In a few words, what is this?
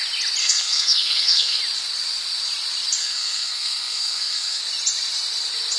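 birds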